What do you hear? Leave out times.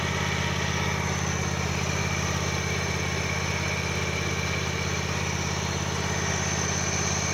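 Exmark Turf Tracer walk-behind commercial mower's engine running steadily at idle.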